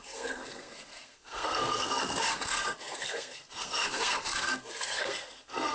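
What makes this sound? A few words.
draw knife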